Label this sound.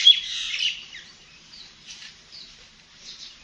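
bird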